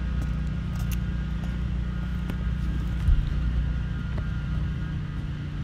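Steady low background hum of outdoor ambience, with a few faint clicks and a soft thump about three seconds in, cutting off suddenly at the end.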